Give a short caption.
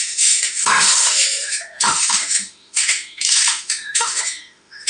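Paper cupcake liners crinkling and rustling in a string of short bursts as they are pushed into the cups of a muffin tray.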